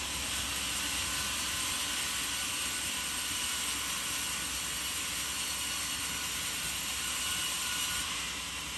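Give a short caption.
Steady, continuous machine noise, like a motor running under load.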